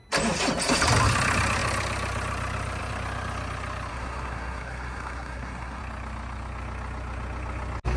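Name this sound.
backhoe loader engine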